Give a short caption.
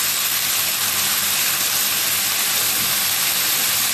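Diced turkey and onion frying in olive oil in a nonstick pan: a steady, even sizzle.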